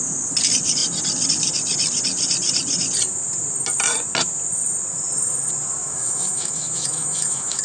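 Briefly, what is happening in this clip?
Crickets and other insects chirping in a steady, high-pitched evening chorus.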